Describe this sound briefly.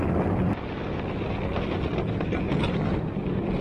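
Street ambience: a steady hum of traffic with a few sharp clicks scattered through it. The background changes abruptly a few times.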